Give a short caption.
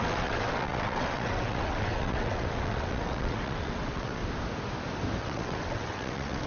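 Surf washing in on a beach, with wind buffeting the microphone.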